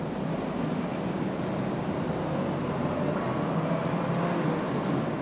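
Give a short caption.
City street traffic: cars running past in a steady wash of noise.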